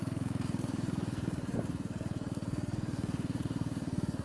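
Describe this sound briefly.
Motorcycle engine running at a steady cruising pace with a low, even hum, under a continuous rush of wind and road noise.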